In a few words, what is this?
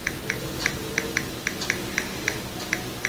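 phone typing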